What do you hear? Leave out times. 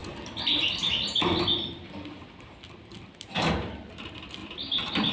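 Small caged finches (European goldfinches, a linnet and a canary) twittering in several short trilled phrases.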